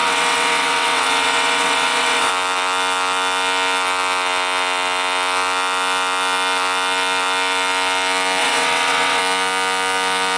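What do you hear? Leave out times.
1945 Rocket Victor .45 spark-ignition two-stroke model engine running at high speed on a 13x6 wooden propeller, a steady buzz.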